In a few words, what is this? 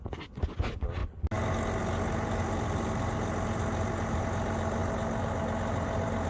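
truck engine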